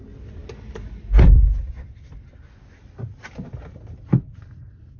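A car door slams shut once, heard as a heavy thump from inside the car's cabin, followed by a few faint clicks.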